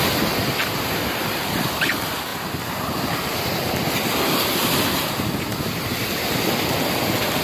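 Small sea waves breaking and washing up a sandy beach in a steady foaming wash that swells and eases, with wind buffeting the microphone.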